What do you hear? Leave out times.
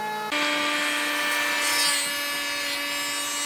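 Woodworking jointer and thickness planer running, their spinning cutterheads planing boards with a steady machine hum and whine over the rushing noise of knives cutting and chips flying.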